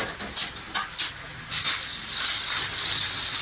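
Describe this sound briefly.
Ambulance stretcher being unloaded: a series of sharp metal knocks and clanks as the frame is pulled out and its legs drop, over a steady low rumble.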